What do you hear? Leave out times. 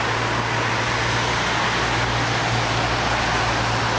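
Steady hiss of rain and city road traffic.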